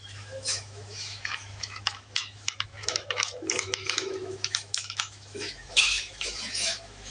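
Scattered light clicks and clatter from handling an angle grinder fitted with a sanding pad, over a steady low hum; the grinder is not running.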